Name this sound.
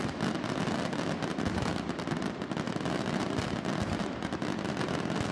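fireworks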